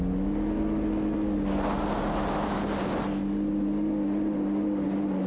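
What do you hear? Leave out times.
Yamaha GP1800R SVHO jet ski's supercharged engine running steadily at cruising speed.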